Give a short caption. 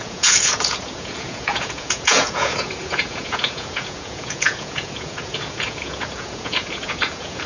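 Close-up chewing of a mouthful of ramen noodles.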